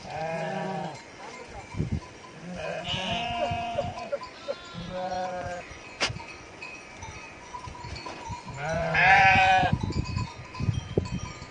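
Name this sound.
sheep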